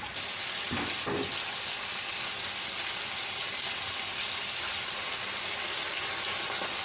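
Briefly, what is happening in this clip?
Food sizzling in a frying pan while it is stirred, with repeated clinks and knocks of a utensil against the pan.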